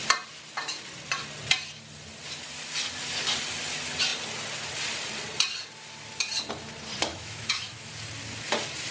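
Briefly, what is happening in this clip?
Fried rice sizzling in a metal wok while a metal spatula stirs it, scraping and clacking against the pan many times.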